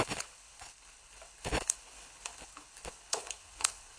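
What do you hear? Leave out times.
Thin plastic stencil and its paper masking being peeled up off freshly applied gesso putty. Faint, scattered clicks and crackles, about six.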